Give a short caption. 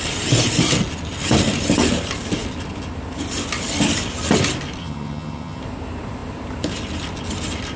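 Small electric drive motor and 3D-printed gears of a 1/24-scale RC car whirring in several short bursts as the car drives in short spurts on a hard tabletop. Light plastic clicks and clatter come from the tyres and chassis knocking on the surface and on a small block that it climbs over.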